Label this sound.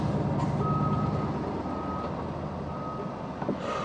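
truck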